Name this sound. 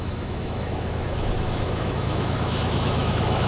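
diesel locomotive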